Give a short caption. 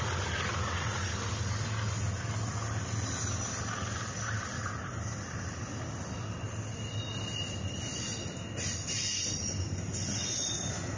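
Intermodal freight train passing close by.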